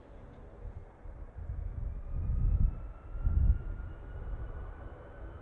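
Boeing 757-200 jet engines running as the airliner rolls along the runway: a deep rumble that swells twice near the middle, with a thin whine rising slowly in pitch from about halfway through.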